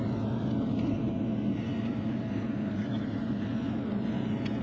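Bobcat E42 R2 mini excavator's diesel engine running steadily while clearing brush.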